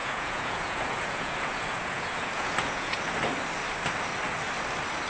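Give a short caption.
Steady hiss of rain.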